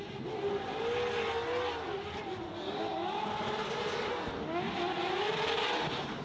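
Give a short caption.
Drift cars, a Nissan 240SX among them, sliding in a tandem battle: engines revving up and down hard with tyres squealing.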